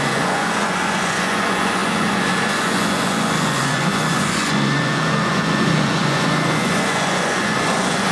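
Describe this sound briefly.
Benchtop spindle sander running with a steady motor hum, a laminated wooden bandsaw-box piece held against its spinning sanding sleeve.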